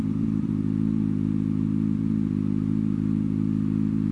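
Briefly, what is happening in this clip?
2019 Kawasaki ZX-6R 636's inline-four engine idling steadily through an M4 aftermarket exhaust.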